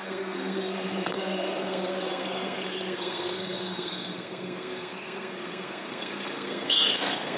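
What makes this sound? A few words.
vehicle engine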